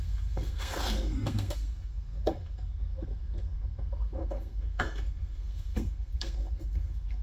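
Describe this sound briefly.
Scattered light clicks, knocks and plastic rustling as suction cups are fitted to a pickup truck's door glass and the plastic vapor barrier is handled, over a low steady hum.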